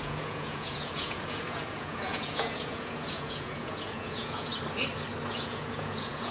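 Outdoor chirping: short high calls, several a second and irregularly spaced, over a faint low steady hum.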